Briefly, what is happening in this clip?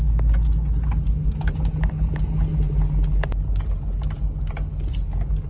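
GMC Yukon's V8 engine running as the SUV rolls slowly over a grassy lot, heard from inside the cabin. Frequent light clicks and rattles from the cab sound over the steady engine drone.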